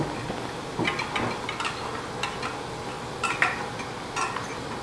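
Two dogs licking and chewing doggy ice cream from stainless steel bowls: soft wet licking with irregular clicks and clinks against the metal bowls.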